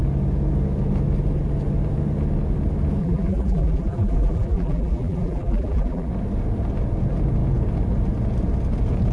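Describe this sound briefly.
Car driving steadily along a road, heard from inside the cabin: a steady low rumble of engine and tyre noise.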